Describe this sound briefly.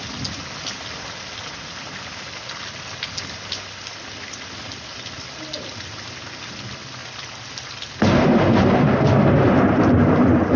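Steady heavy rain, with two low rolls of distant thunder.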